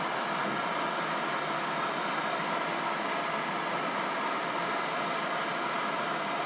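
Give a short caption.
Electric heat gun, set to 180, blowing hot air steadily with a faint whine from its fan, heating the sides of an iPhone.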